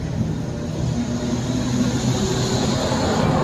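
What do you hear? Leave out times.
A DEMU (diesel-electric multiple unit) train pulling out of a station, its coaches rolling past close by with a steady low hum and the rumble of wheels on rail. The sound grows louder as the louvred diesel power car comes alongside.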